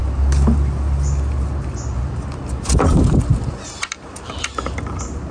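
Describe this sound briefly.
Eastern gray squirrel gnawing and cracking peanuts: a string of sharp crunches and clicks.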